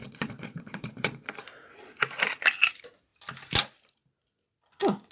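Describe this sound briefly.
Plastic toy train parts (a Plarail locomotive body and chassis) being handled.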